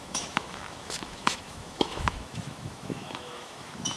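Tennis ball struck by rackets and bouncing on a hard court, a series of sharp, irregularly spaced knocks, with footsteps on the court.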